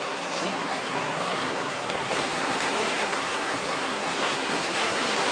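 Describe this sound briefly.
Ocean surf.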